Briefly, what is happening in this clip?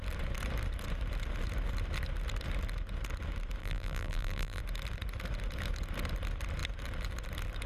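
Steady rush of wind and engine drone from a vehicle at highway speed in the rain, with tyres hissing on the wet road.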